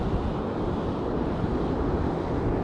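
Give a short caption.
Ocean surf breaking and washing up the beach in a steady wash of noise, with wind buffeting the microphone.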